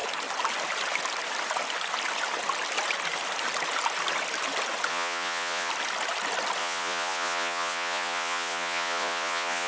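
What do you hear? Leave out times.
Small stream flowing steadily through a rocky channel, a constant even rush of water.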